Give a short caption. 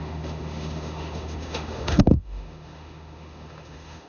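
A steady low hum.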